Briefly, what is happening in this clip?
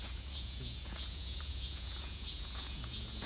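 Insects singing in a steady, high, continuous drone.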